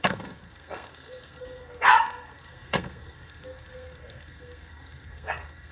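A light sizzle of a little oil heating under thick tortillas on a steel comal, with a few sharp clicks and taps. A short animal call comes about one and a half seconds in.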